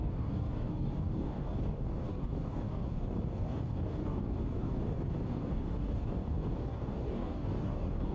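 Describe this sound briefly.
A 2017 Ford Focus ST's turbocharged four-cylinder engine running steadily under load as the car is driven through an autocross course, heard from inside the cabin with road and wind noise.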